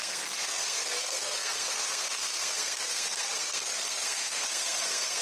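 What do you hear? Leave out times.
S gauge model freight train rolling past on metal track: a steady, fast clatter of wheels on rails with a gear-like whirr.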